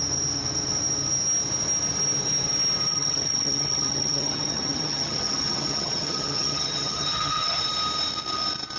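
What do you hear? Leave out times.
Union Pacific GE ES44AC diesel-electric locomotives passing close by under heavy load, a loud steady engine rumble.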